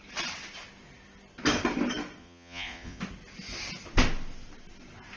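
Clattering and knocking of things being handled in a small kitchen at the fridge: a series of short separate knocks and clinks, the loudest a sharp knock about three and a half seconds in.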